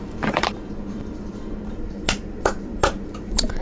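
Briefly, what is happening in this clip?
About six sharp clicks or taps, irregularly spaced, two early and four in quick succession later, over a low steady background.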